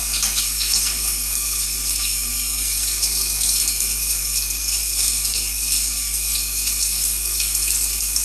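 Tap water running into a sink and splashing as a 3D printer's dirty fan filter is washed under it with soap. The flow is steady, with small irregular splashes as the filter is worked by hand.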